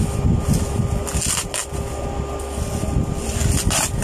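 Plastic bubble-wrap packaging rustling and crinkling as it is handled and cut open with scissors, with a few sharper crackles about one and a half seconds in and again near four seconds in.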